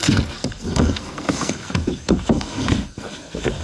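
Irregular knocks, bumps and rustling from handling a fly rod, reel and line inside a plastic sit-on-top kayak, several sharp knocks a second against the hull.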